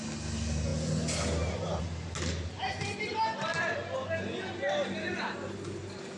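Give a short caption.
A basketball bouncing on an outdoor hard court, heard as scattered sharp knocks, amid background chatter from players and spectators.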